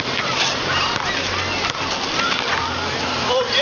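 Steady hum of city traffic on an outdoor basketball court, with a few short knocks of a ball bouncing on the asphalt during a drive to the basket. A brief pitched call or squeak comes near the end as the hum fades.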